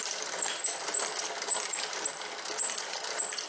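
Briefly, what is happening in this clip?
Veritas twin-screw woodworking vise being cranked by its spinning wooden handles, its chain-linked screws turning.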